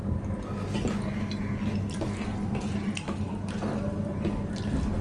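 Close-up eating sounds of a man eating rice and vegetable curry by hand: wet chewing and mouth sounds, with scattered small clicks as his fingers mix rice on a steel plate, over a steady hiss.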